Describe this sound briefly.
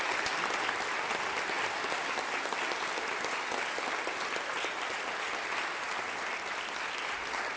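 Audience applauding steadily, a dense wash of many people's hand claps.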